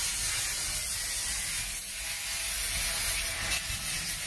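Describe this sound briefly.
Steady, continuous rapid rattle of a power tool working on steel plating during a boat refit.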